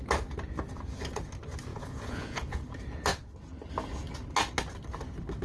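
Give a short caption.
Hard plastic toy parts clicking and knocking as they are pushed and worked into place, with four sharp, louder snaps among many small clicks.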